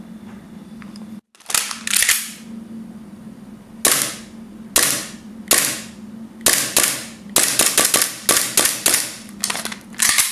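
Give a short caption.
Tokyo Marui Glock 17 gas blowback airsoft pistol with a Guarder aluminum slide firing, each shot a sharp crack as the gas cycles the slide.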